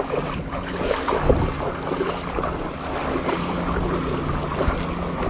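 Ocean surf washing ashore with wind buffeting the microphone, over a faint low steady hum.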